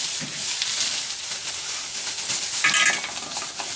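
Water at a rolling boil in a stainless steel pot on a gas stove: a steady bubbling hiss. A brief clatter about three seconds in as the bag of frozen pelmeni is brought over the pot.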